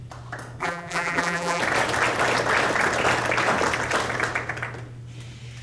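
Audience applause in a hall. A few scattered claps build about a second in into steady clapping, which fades out around five seconds in.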